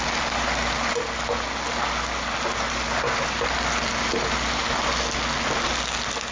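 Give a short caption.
Spicy marinated chicken and vegetables sizzling in a nonstick wok while being stirred with a wooden spatula and chopsticks.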